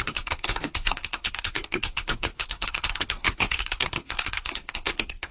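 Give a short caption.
Continuous typing on a Redragon K656 Garen Pro mechanical keyboard with Redragon Purple tactile switches and Top DS keycaps: a steady run of rapid keystroke clacks.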